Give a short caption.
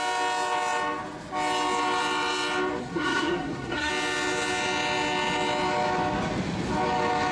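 Diesel freight locomotive's multi-chime air horn sounded for a grade crossing, in a long run of long blasts with short breaks.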